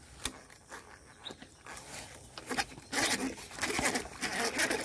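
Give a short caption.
A baitcasting reel is cranked fast, a rapid whirring, clicking rasp, while a snakehead is being played on a strike.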